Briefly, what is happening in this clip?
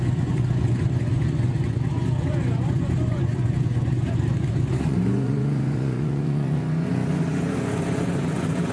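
Drag race cars' engines idling in a loud, steady drone.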